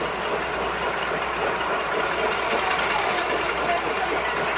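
Diesel locomotive idling with a steady low running sound, with people talking in the background.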